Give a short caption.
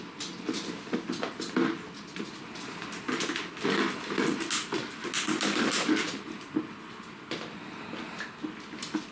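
Pomeranian puppies scuffling in and around a clear plastic storage box on a laminate floor.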